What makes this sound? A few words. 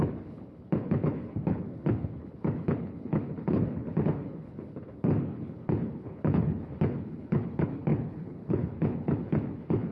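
fireworks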